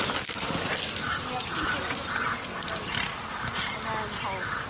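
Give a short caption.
Ridden horse cantering on a dirt arena.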